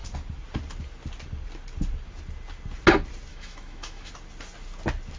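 Trading cards being handled: soft clicks, taps and slides of the cards against each other and the table. The sharpest tap comes a little over two and a half seconds in.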